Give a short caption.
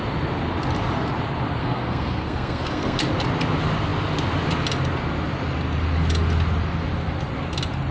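Scattered metallic clicks and clinks of a socket wrench on the spark plugs in the engine's plug holes, over a steady low vehicle rumble that swells and fades slowly.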